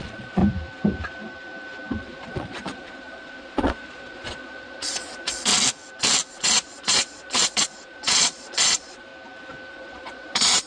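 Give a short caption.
A welder laying short spot welds on the steel rear inner wheel arch panel of a car body.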